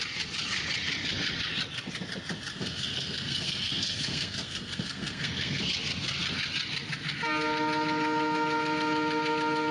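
Passenger train running at speed: steady wheel-on-rail rumble with a fast, even clacking. About seven seconds in, the WDM3A diesel locomotive's horn sounds one steady blast of several tones lasting about three and a half seconds, the loudest sound here.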